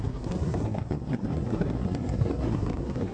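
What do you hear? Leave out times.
Tropical-storm wind buffeting the microphone in a steady low rumble, with storm surf breaking and washing against a stone seawall underneath.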